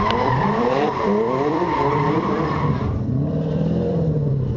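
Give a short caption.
BMW drift cars, an E36 with a turbocharged S54 straight-six and an E30 with a 4.6-litre V8, revving hard and bouncing up and down the rev range while drifting, with tyre squeal.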